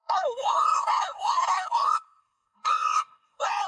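Lar gibbon giving its territorial call: a series of loud, clear whooping hoots, each note sliding up and down in pitch. The hoots come in quick runs with short pauses between them, one pause after about two seconds and another near three and a half seconds.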